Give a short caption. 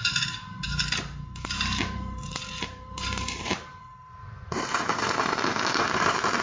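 Electric arc welding from a restored inverter welding machine with its current knob at the 11 o'clock setting. There are several short sputtering bursts as the arc strikes and breaks.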